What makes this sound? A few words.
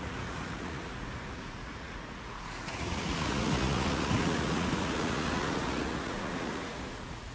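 ocean waves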